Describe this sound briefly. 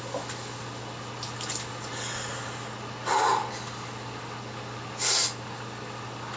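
Bathroom sink tap running.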